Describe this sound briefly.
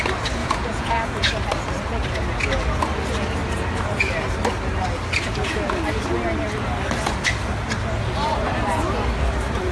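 Tennis balls struck by racquets in a practice rally: a few sharp, separate pops spread through, over the murmur of spectators' chatter and a low outdoor rumble.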